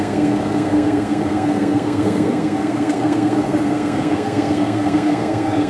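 Steel pot of soup at a steady boil on the stove, stirred with a wooden spoon, under a steady low hum.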